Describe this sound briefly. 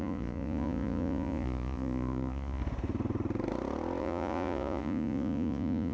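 Dirt bike engine running while riding a bush track, heard from the rider's helmet.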